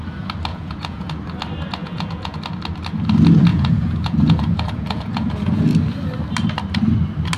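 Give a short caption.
Toy remote-control cars stuck on artificial grass are being driven.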